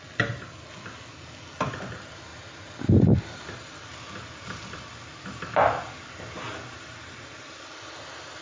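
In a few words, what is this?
frying meat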